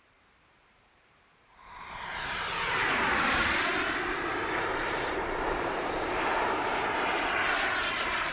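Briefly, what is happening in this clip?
Radio-controlled model airplane making a fast pass overhead.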